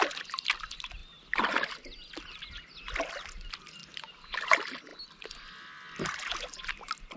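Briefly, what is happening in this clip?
Kayak paddle strokes on calm water.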